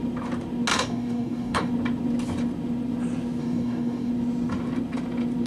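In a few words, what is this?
handling noise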